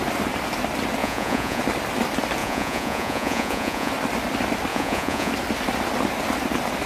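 Steady rain falling, a continuous hiss of many small drop ticks.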